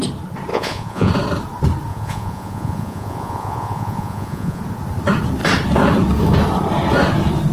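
Handling noises of a small plastic slide being picked up and fitted into a toy microscope: a few light clicks and knocks over a low rumble, the loudest knocks near the end.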